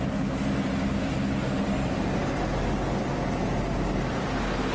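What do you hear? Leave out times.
Diesel engines of road-paving machines, an asphalt paver among them, running in a steady drone.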